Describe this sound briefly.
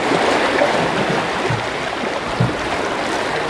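Small sea waves washing and splashing against shoreline boulders, a steady hiss of moving water.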